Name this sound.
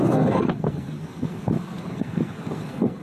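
wind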